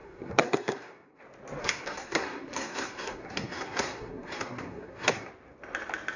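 Irregular clicks and knocks of an airsoft player's footsteps and gear in a small room, with a quick run of three sharp cracks about half a second in.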